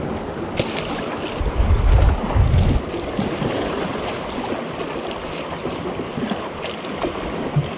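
Small waves lapping and washing against jetty rocks, a steady wash of water with a few sharp clicks and a brief low rumble about two seconds in.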